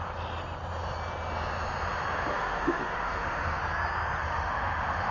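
Electric motor and GWS 5043 propeller of an E-flite UMX Pitts micro RC biplane buzzing as it flies overhead, growing louder about one and a half seconds in, with a faint high steady whine. There are two quick soft taps near the middle.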